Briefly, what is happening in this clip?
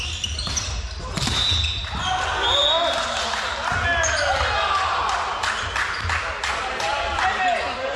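Indoor volleyball match sounds.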